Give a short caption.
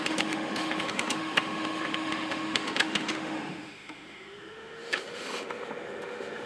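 Brother HL-2040 laser printer printing its print-settings page after its Go button is pressed. For about half the time only a faint steady hum and a few light clicks.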